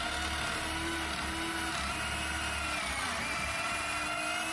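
Corded drill spinning a stepped pocket-hole bit through a Kreg pocket-hole jig into 3/4-inch plywood: a steady motor whine that sags briefly in pitch a little over three seconds in as the bit bites.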